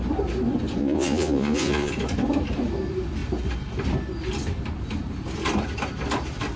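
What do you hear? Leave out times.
Racing pigeons cooing, with low, wavering coos rising and falling in bouts, and a few sharp clicks scattered among them.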